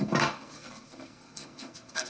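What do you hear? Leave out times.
Handling noise of a knife and wooden box pieces being set down and moved on a workbench: irregular clicks, knocks and rubbing.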